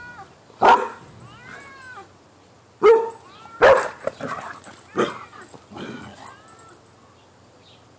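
A dog barking at a cat: four loud, sharp barks spread over about five seconds, with high, arching whining calls in between.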